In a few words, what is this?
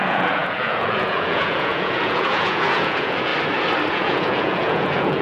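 jet aircraft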